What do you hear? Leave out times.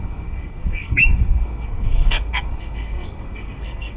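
European starlings calling.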